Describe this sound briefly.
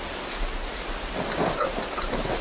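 Small sharp metallic clicks and taps of a screwdriver working at a screw in a marine engine's distributor breaker plate.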